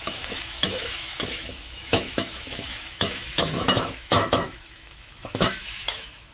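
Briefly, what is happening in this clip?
Stir-frying in a wok: food sizzling while a spatula stirs and scrapes.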